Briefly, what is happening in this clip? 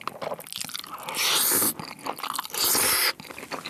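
A person eating oven-baked cheese spaghetti close to the microphone.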